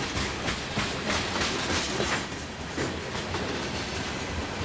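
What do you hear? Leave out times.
Freight cars of a long CSX freight train rolling steadily past, with a continuous rumble and the clickety-clack of wheels over the rail.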